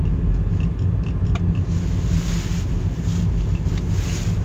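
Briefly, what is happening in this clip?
Steady low rumble of a car's engine and tyre noise, heard inside the cabin while driving, with a few faint clicks.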